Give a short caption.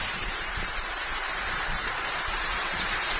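Sea surf: small waves breaking and washing up onto a shell-and-sand beach, a steady rushing hiss of water that swells and eases gently.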